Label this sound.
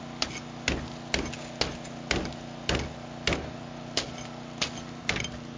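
axe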